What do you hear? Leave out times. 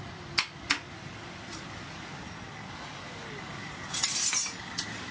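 Hand hammer striking steel on a post anvil: a quick run of about a dozen evenly spaced blows.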